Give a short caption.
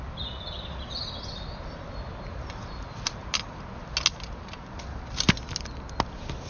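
Wind rumbling on the microphone, with scattered sharp clicks and knocks from handling a landing net and fishing rod.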